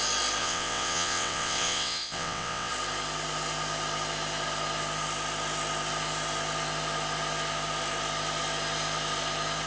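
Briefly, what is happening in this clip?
Scroll saw running and its reciprocating blade cutting through a thick basswood ornament blank, a steady mechanical hum and buzz.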